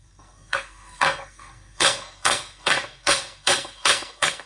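Hammer driving a nail into a wooden batten on a timber frame: two light taps to start the nail, then eight steady blows, about two and a half a second.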